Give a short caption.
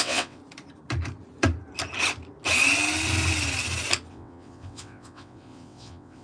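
Cordless drill/driver with a hex bit: clicking as the keyless chuck is tightened.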